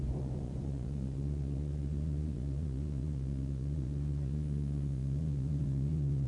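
Propeller aircraft engines droning steadily over a hiss of noise, growing a little louder toward the end.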